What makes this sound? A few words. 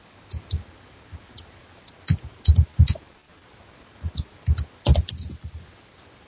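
clicks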